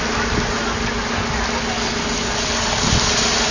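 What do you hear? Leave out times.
Town street ambience: a steady droning hum under a wash of traffic noise, with a few scattered low thumps.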